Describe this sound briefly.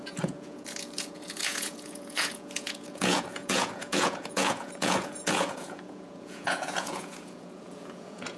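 Kitchen knife cutting onion on a wooden cutting board.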